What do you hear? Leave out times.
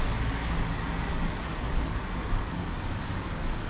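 Road traffic passing on a city street: cars' engines and tyres making a continuous rumble.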